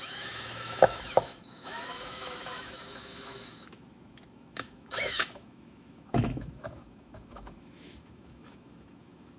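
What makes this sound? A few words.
cordless drill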